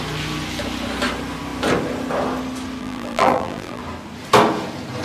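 Metal ladle clanking against a large metal tray and the rim of a big cooking pot: a series of sharp, ringing knocks that grow louder, the loudest about three and four seconds in, then a quick double clank near the end, over steady background noise.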